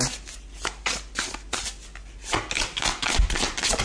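A tarot deck being shuffled by hand: a few scattered card sounds at first, then a quick run of card slaps and riffles from about halfway in, with a few soft thumps.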